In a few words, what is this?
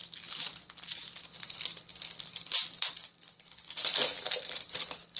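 foil wrapper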